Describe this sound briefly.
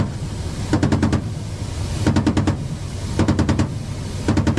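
Cockpit sound of an attack helicopter.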